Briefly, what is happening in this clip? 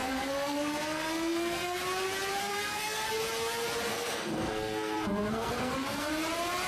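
Sport motorcycle engine revved hard while standing still.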